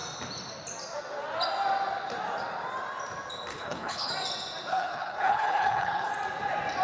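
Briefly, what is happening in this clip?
Basketball game sounds in a large, echoing gym: a ball bouncing on the hardwood, many short high-pitched squeaks of sneakers, and shouts from players and the sideline.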